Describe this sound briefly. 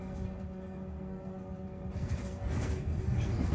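Electric bus traction motor whining in several steady tones over low road rumble and small rattles, heard inside the passenger cabin.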